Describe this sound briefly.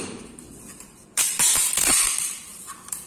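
Sharp cracking and snapping as a thin green printed layer is peeled off the base of a freshly 3D-printed plastic traffic cone, in several bursts.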